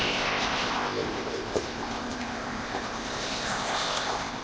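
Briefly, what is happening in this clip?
Steady rushing background noise.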